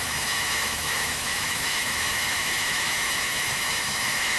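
Loud, deliberately distorted construction-site machinery noise: a steady, high whine over a dense hiss. A lower, pitched hum joins near the end.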